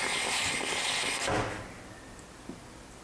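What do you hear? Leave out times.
A stovetop moka pot brewing on a gas burner: quick clicks.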